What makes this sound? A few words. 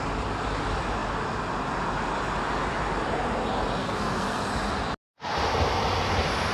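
traffic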